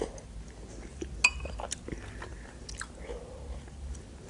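Close-miked mouth sounds of eating borscht from a spoon: quiet chewing with a few short, sharp wet clicks and lip smacks scattered through.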